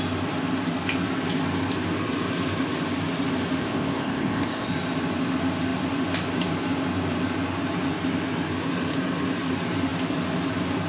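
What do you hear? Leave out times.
Batter-coated agati (bok phool) fritters deep-frying in hot refined oil in a kadai over a medium gas flame: a steady sizzle.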